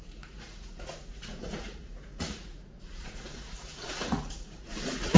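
Unpacking noise: a foam packing insert and a large cardboard box being handled, with rustling and scraping, a knock about two seconds in and the loudest thumps near the end.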